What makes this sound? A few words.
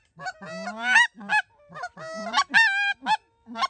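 goose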